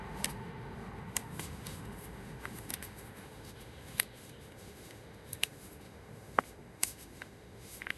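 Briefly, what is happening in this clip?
Leafy vegetable stems being picked by hand.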